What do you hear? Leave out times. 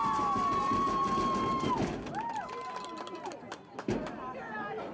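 Sideline spectators shouting and cheering, many voices at once.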